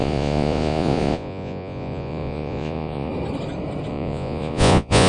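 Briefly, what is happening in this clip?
A low rumble.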